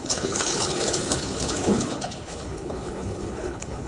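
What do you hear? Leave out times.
A screen door being opened.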